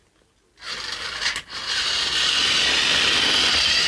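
A second of silence, then a battery-powered toy train running on plastic track: a steady rattling, scraping noise that slowly grows louder.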